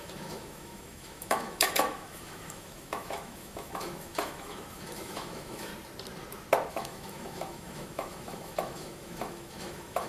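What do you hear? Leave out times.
Screwdriver clicking and clinking against the small metal terminal screws and brackets of the pallet magnets as they are tightened. Irregular light clicks throughout.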